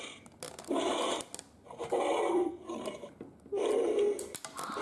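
A series of short growling dinosaur roars, about three of them, each under a second long, with brief quiet gaps between.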